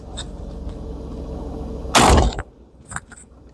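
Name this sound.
shotgun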